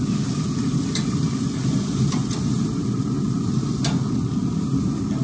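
Steaks sizzling on the hot grates of a pellet grill as they are turned with metal tongs, which click sharply against the grates a few times, over a steady low rumble.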